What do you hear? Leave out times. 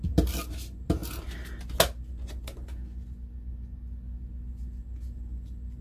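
Cardstock being handled on a paper scrapbook page: black photo mats slid, tapped and pressed down by hand.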